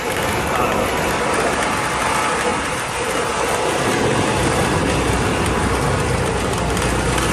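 A moving vehicle's engine running steadily under a continuous rushing noise, the low hum growing a little stronger about halfway through.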